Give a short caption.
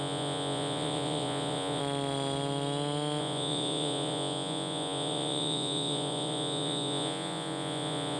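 DJI quadcopter's electric motors and propellers buzzing in flight, heard from the camera mounted on the craft. The pitch shifts up and down a few times as the throttle changes.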